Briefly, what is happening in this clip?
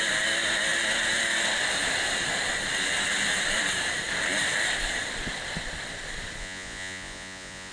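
Kawasaki KX motocross bike engine running, its note wavering with the throttle, heard through heavy wind rush on a helmet-mounted camera.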